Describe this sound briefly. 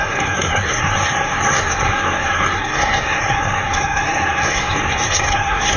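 Water poured from a steel tumbler splashing and dripping onto a powered outdoor LED display module in a waterproof test, with scattered small ticks over a steady whine.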